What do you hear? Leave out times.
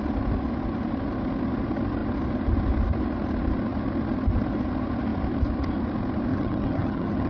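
A steady low hum runs throughout, with a few faint short clicks scattered through it.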